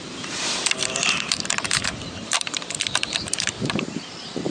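Clear plastic cake packaging tray crinkling and crackling as it is handled, a quick irregular run of sharp crackles, followed by softer rustling.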